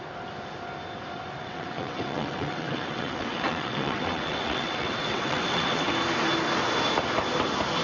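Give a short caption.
JNR Class C58 steam locomotive C58 363 running past on rails.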